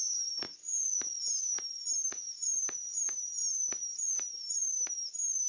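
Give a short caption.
Consumer fireworks cake firing whistling-tail shots in quick succession.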